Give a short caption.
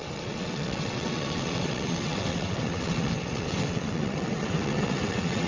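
Airbus H145M helicopter's twin turboshaft engines and rotors running on the ground, a steady mechanical noise with a thin turbine whine that slowly rises in pitch.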